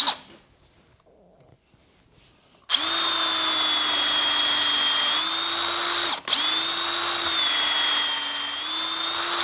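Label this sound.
drill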